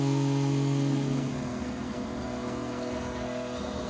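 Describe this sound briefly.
Turbocharged Toyota 2JZ straight-six running on a chassis dyno through light-load break-in pulls that bed in the abradable coating on the piston skirts.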